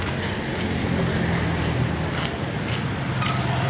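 Street traffic with a small motorcycle engine running close by, a steady low hum that grows a little stronger in the second half.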